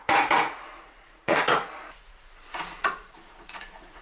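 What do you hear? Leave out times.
Metal parts and tools clanking as the steel sliding table of a Kity 652 mortiser is taken apart.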